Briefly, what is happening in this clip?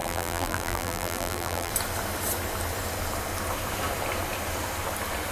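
Pork panang curry boiling hard in its pot over a burner turned up to full heat: a steady bubbling hiss with a low hum underneath.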